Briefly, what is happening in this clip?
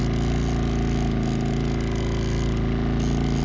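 Small outboard motor running steadily, a constant engine hum throughout.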